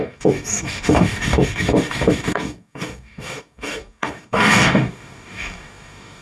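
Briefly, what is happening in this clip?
A shoe last being sanded by hand with a sanding block: irregular rubbing strokes, some louder and some faster, with short pauses between them.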